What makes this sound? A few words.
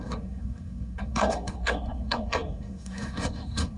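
power tool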